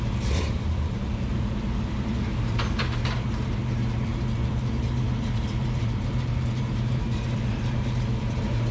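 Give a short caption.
A car engine idling steadily and loudly, with a few sharp clicks scattered through.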